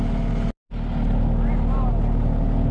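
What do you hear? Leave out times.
Skid steer loader's engine running steadily under load while the machine drives, carrying a tank on its front.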